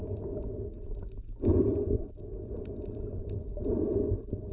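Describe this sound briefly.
Muffled underwater rumble and gurgle of water moving against a submerged camera's housing.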